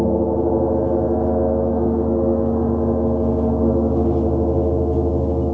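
A 36-inch (90 cm) KI gong ringing on after being played: a dense cluster of steady tones with a regular wavering in the low ones, slowly dying away.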